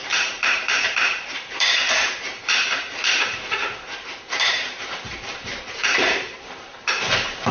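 Irregular knocks, clicks and creaks from wooden chairs and a walking-stick umbrella as a man stands on the umbrella bridged between two chair seats, with a heavier thump near the end.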